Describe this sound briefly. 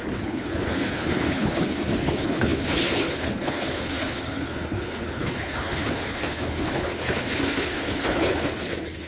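Freight train of HFD hopper wagons rolling past at close range: steel wheels on rail make a steady rolling noise, with frequent clicks and knocks as the trucks pass over the rail joints.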